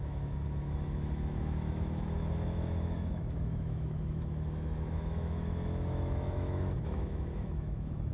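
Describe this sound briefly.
KTM 1290 Super Adventure S's 1301 cc V-twin engine pulling hard from onboard, rising in pitch through the revs several times and dropping back abruptly at each gear change.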